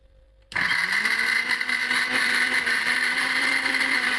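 Sujata mixer grinder switched on about a second in, its motor running up at once and then whirring at a steady high speed, grinding soaked sabudana, samak rice, peanuts and curd into idli batter.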